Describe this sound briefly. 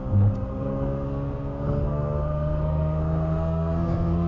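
Car engine pulling hard under acceleration from inside the cabin, its drone rising slowly and steadily in pitch as the speed climbs.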